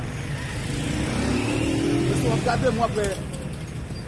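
A motor vehicle engine running close by, its pitch rising for about a second as it speeds up, with people's voices over it.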